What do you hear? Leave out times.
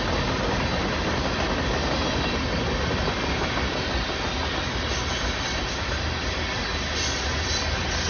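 Freight cars of a long mixed manifest train rolling past at steady speed: a continuous rumble of steel wheels on rail, with occasional clicks over rail joints and a thin high squeal from the wheels underneath.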